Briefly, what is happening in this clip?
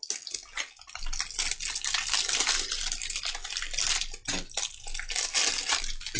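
Foil wrapper of a Donruss basketball trading-card pack being torn open and crinkled by hand: a few light clicks.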